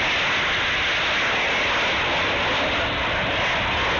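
Loud, steady jet engine noise from a fighter jet flying low past.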